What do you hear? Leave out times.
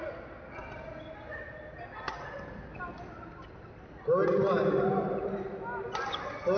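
Badminton rackets striking a shuttlecock in a rally.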